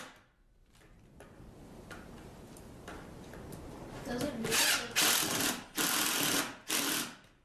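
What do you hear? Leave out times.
Cordless impact driver driving screws through a plywood crosscut-sled fence into its base, in three runs of short bursts with quiet pauses between.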